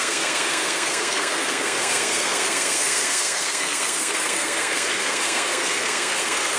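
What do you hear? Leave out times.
Freight train of open wagons rolling past close by: a steady, loud rumble and clatter of wagon wheels on the rails.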